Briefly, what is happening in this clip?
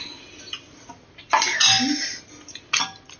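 Metal spoon and fork clinking and scraping against ceramic plate and bowl while eating, a string of short clinks, several of them ringing briefly, with quieter chewing sounds in the gaps.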